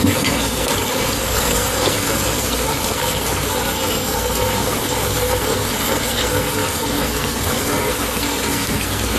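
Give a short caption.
Tap water running into a sink.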